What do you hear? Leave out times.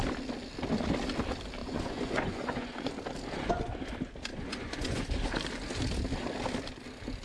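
An engine running steadily, with wind buffeting the microphone.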